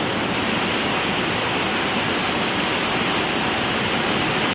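Whitewater rapids rushing steadily, a dense, even roar of tumbling water that cuts off abruptly near the end.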